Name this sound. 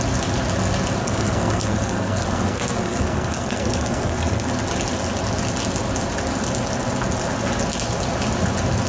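train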